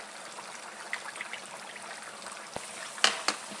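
Potato strips, jalapeno slices and onion rings deep-frying in hot peanut oil: a steady sizzling hiss with small crackles. A few sharp clicks come near the end.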